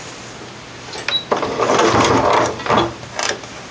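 A sewing machine with a walking foot stitching in short, irregular stop-start bursts mixed with clicks, from about a second in until past three seconds, as when backstitching at the start of a topstitched seam.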